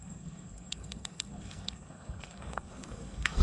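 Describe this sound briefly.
Crickets chirping steadily.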